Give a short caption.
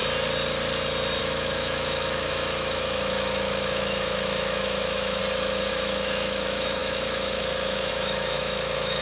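Norwood HD36 portable bandsaw mill running steadily under load, its engine and blade cutting along a 16 ft pine log, with a constant high whine over the engine note.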